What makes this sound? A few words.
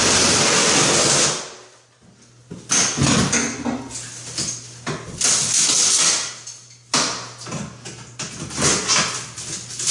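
reciprocating saw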